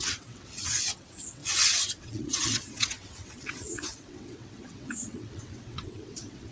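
Swamp ambience: a steady high-pitched insect drone with a few short high chirps. Brief rustling noises come in the first three seconds, the loudest about two seconds in.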